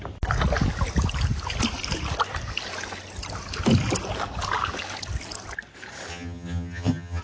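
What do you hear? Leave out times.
Canoe being paddled: water swishing and splashing around the paddle and hull, with a few sharp knocks on the canoe.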